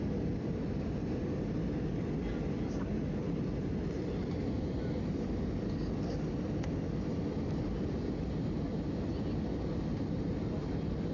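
Steady low rumble of engines and rushing air inside a jet airliner's cabin on final approach to landing.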